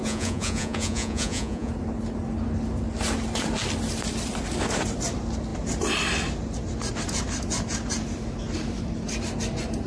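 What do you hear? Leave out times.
A metal blade scraping and cutting along the yellow PVC insulation of a heavy cable as the insulation is stripped, in quick, irregular repeated strokes. A steady low hum runs underneath.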